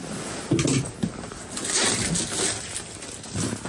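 Packaging being handled and opened by hand: irregular rustling and crinkling, with the strongest bursts about a second in and again around two seconds in.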